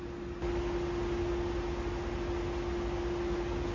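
Steady drone of shop machinery: an even rushing of air with a constant hum under it, stepping up louder about half a second in.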